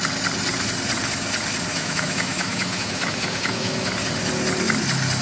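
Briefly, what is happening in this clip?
Homemade scrap-built piston engine running on compressed air from a compressor instead of steam, hissing steadily with fast, even exhaust puffs.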